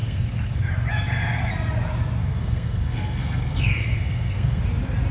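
Several short animal calls, one a falling squeal about three and a half seconds in, over a steady low rumble.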